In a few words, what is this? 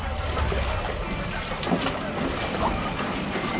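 outboard motor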